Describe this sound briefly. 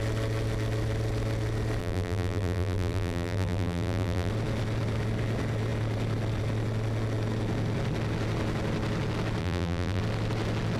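Calidus autogyro's engine and rear pusher propeller running, heard through a camera mounted on the aircraft: a loud, steady drone over a low hum.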